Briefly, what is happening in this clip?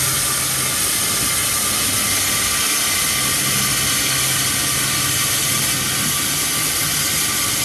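Steam hissing loudly and steadily from a Beyer Peacock narrow-gauge steam tank locomotive.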